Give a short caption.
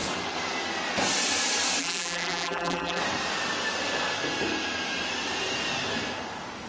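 Automatic film-wrapping packaging machine running with a steady mechanical hiss.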